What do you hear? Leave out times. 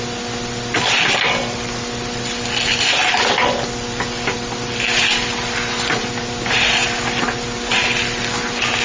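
Electric drive motors of a power-wheelchair base running its wheels over a concrete floor, in uneven surges rather than a smooth run.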